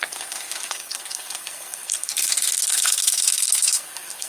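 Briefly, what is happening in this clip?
RoboFish robot toy fish's small battery motor and tail mechanism ticking rapidly as it swims in a bowl of water.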